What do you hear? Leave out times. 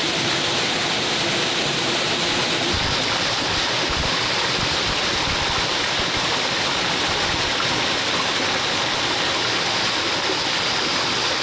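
Steady rushing of running water, an even hiss with no distinct events.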